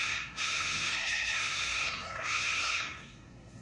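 Slender-billed corella screeching close to the microphone: three long, harsh calls in a row with short breaks between them, stopping about three seconds in.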